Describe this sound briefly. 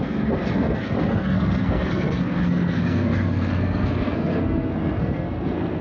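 Propeller aircraft flying a pass overhead.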